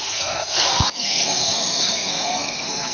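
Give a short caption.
Gas cutting torch hissing steadily as it cuts steel.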